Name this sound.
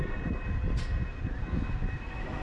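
wind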